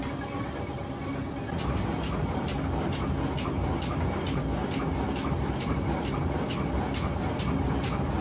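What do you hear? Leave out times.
Bubble-wrap bag-making machine running.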